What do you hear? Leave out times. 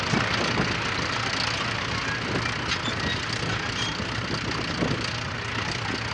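Fordson Major County crawler tractor's engine running steadily under load while pulling a plough.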